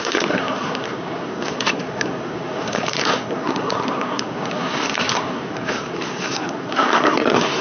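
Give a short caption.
Paper pages of a picture book being handled and turned: a series of short crinkles and rustles.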